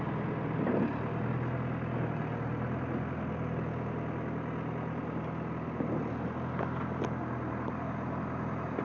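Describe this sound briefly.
A motor running steadily.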